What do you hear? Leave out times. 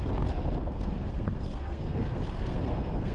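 Wind buffeting the microphone: a steady low rumble throughout.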